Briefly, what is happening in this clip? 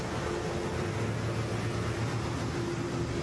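Heavy FIAT TM69 6x6 truck engines running steadily on the move, a low drone under constant road and wind noise.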